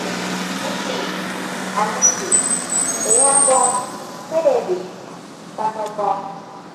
Hayashi, Ritto, Shiga, Japan - Field Recording
Recycling collection truck loudspeaker announcing items that the truck will pick up: bicycles, motocycles, etc.
Ritto, Hayashi 県道11号線, 5 May 2014